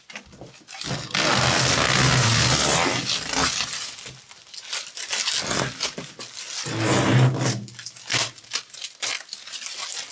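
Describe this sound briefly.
Plastic sheeting and protective film being pulled and peeled off acrylic panels: rustling, crinkling and tearing in irregular bursts.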